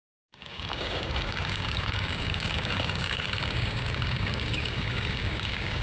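Silence for under a second, then a grass fire in dry cogon grass crackling steadily: many small sharp pops over a low rumble.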